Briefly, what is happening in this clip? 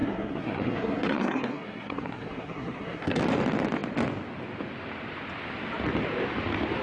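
Fireworks display: a dense, continuous crackle of bursting shells.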